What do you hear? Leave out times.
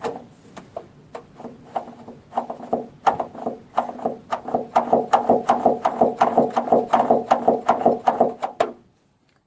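Aerosol spray lubricant hissing through a straw into a door lock mechanism: two or three short squirts.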